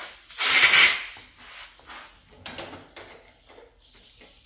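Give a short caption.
Short bursts of hissing spray, like pressurized air or an aerosol.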